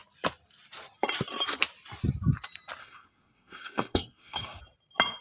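Metal clutch parts being handled and knocked together: a run of sharp clinks and knocks, several with a short metallic ring.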